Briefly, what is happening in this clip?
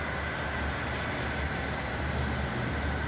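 Class 156 diesel multiple unit's Cummins engines idling in an underground station.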